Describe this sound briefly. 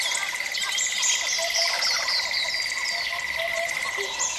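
Forest ambience of many birds calling in quick, falling high chirps over a steady one-pitch insect trill. Short, low, frog-like calls recur through it.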